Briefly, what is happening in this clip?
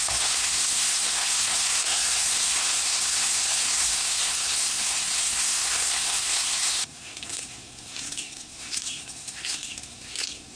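Dried eggplant strips sizzling loudly in a hot nonstick frying pan as they are stirred.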